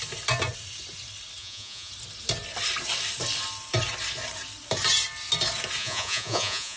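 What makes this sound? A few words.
frying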